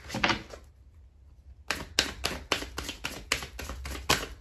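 A deck of tarot cards handled and then shuffled by hand: a short rustle, a brief pause, then a quick run of card clicks and slaps about four a second.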